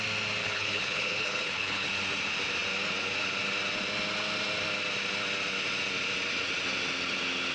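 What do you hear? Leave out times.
Motorcycle engine running on a lap of a track.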